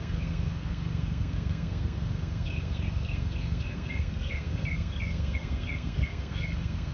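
A bird calls a quick run of about a dozen short, downward-sweeping notes, about three a second, starting about three seconds in, over a steady low outdoor rumble.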